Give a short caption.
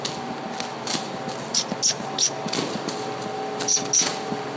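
Sharp tongue clicks, a person clucking to urge a young pinto horse to move: a few faint clicks.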